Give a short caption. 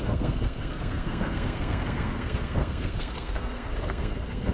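Wind rushing over the microphone while a mountain bike rattles and clatters over a rooty trail descent.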